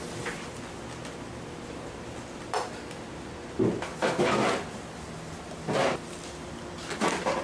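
Kitchen work clatter: a sharp knock about three seconds in, a short burst of clattering a second later, then a knock near six seconds and another pair near the end, over a steady low hum.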